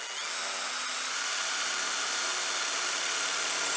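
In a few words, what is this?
power drill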